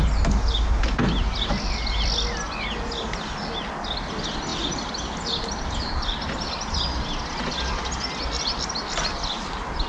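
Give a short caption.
Birds chirping throughout.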